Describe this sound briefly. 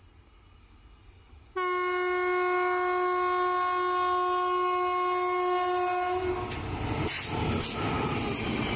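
Amrit Bharat Express passenger train passing at speed.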